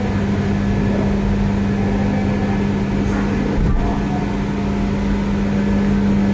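Steady low mechanical hum of room equipment, with a single brief thump about four seconds in.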